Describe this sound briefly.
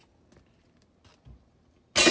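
Kitchen knife cutting and peeling a mango by hand: a run of small cutting clicks and scrapes.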